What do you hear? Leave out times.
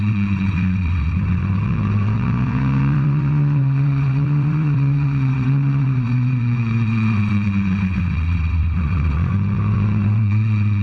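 A 190cc pit bike's four-stroke single-cylinder engine heard from onboard, loud and close. Its pitch climbs under throttle and falls away again and again as the bike accelerates, shifts and slows for corners.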